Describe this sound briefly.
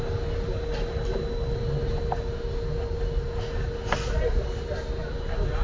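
A steady low hum with occasional light knocks from handling.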